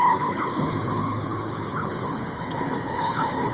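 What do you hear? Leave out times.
Fire engine siren wailing.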